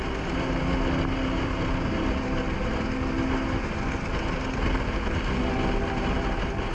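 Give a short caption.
KTM Duke 390's single-cylinder engine running steadily at cruising speed, with wind and road noise around it.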